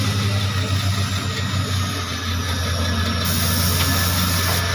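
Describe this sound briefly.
Heavy diesel engines of a Caterpillar 966C wheel loader and an old logging truck working. A deep engine rumble fades and returns several times and climbs in pitch as the engines rev, with a high whine sweeping up and down over it.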